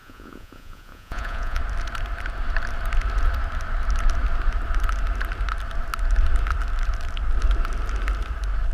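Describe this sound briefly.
Wind buffeting a helmet-mounted action camera's microphone while riding a snowboard downhill, with the board scraping and chattering over the snow.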